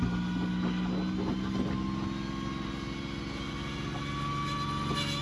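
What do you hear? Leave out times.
Third-generation Toyota 4Runner's engine running at low revs under load as the truck crawls up a rock ledge.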